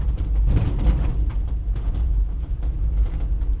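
1971 Chevrolet pickup's big-block V8 running as the truck drives slowly, a steady low rumble heard from inside the cab, swelling briefly about a second in.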